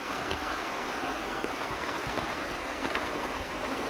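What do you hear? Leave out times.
Shallow river stream flowing, picked up by an underwater camera: a steady rushing of water.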